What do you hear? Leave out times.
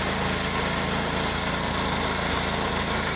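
Small petrol engine driving a grain sheller, running steadily under load as heads of guinea corn (sorghum) are fed in, with the steady hiss and rattle of grain being threshed.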